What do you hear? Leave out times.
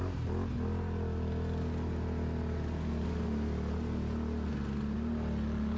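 ATV engine running under way, its pitch rising and falling repeatedly as the throttle is opened and eased off.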